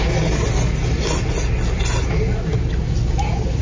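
Mouthfuls of noodle soup being slurped and chewed, a few faint, brief slurping sounds in the first half, over a steady low hum of the room.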